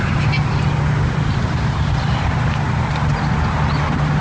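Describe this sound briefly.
A steady low hum under faint outdoor background noise.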